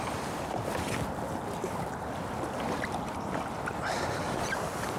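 Water splashing as a hooked carp is played at the surface and drawn into a landing net: a few short splashes, then denser sloshing in the last second or so.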